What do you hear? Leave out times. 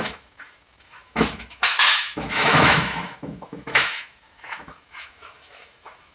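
Handling noises.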